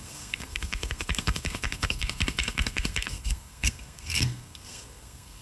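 Rapid fingernail tapping and clicking on plastic makeup packaging, about ten quick taps a second for roughly three seconds. A couple of separate clicks follow as a mascara wand is drawn from its tube.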